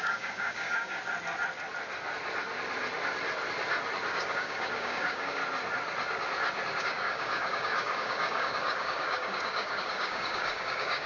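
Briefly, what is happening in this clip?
O-scale model train running on the layout: a steady whir of the locomotive's motor and rolling wheels, with the faint clicking of wheels over the track joints.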